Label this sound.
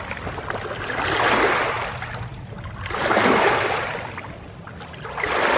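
waves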